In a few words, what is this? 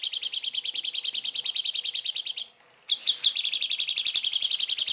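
songbird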